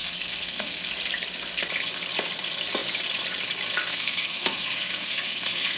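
Breaded catfish nuggets frying in a skillet of hot oil: a steady, dense sizzle, with a few sharp metallic clicks of tongs in the pan.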